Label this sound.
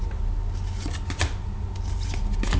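trading cards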